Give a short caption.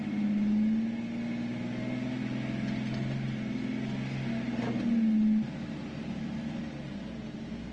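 Jeep Wrangler engine heard from inside the cab, crawling up slickrock at low speed. Its pitch rises and falls as the throttle is worked.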